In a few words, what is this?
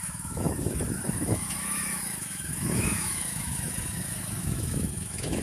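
wind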